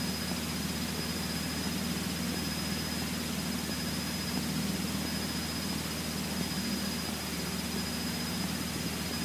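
Steady drone of a Cessna 152's four-cylinder engine and propeller, heard from inside the cockpit, with a thin high whine held throughout.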